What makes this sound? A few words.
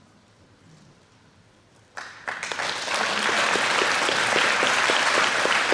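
audience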